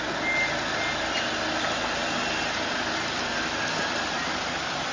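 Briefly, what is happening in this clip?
Heavy truck with a multi-axle low-loader trailer driving slowly past: steady engine and tyre noise from the many rolling wheels.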